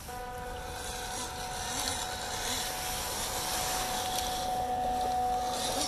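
Electric motor and gears of a 1/10-scale WPL D-42 RC van whining steadily as it drives through shallow water, a little louder about halfway through, over the hiss of running water.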